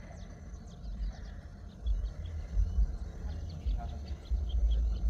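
Wind buffeting the microphone, a low rumble in gusts that grow stronger near the end, with birds chirping in short calls throughout.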